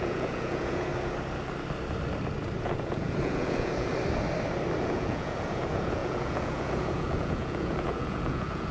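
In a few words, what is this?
scooter engine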